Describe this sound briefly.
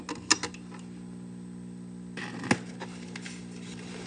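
A record player being started with a 7-inch vinyl single.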